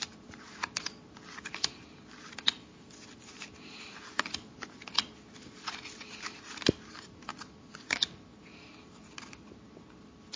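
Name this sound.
trading cards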